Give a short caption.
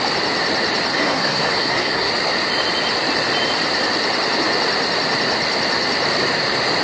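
Crickets chirring steadily: a fast, even pulse over a constant hiss.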